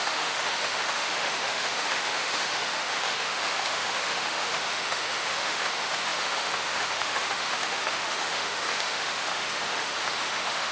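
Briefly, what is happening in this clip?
Steady rain, an even hiss with scattered drop ticks.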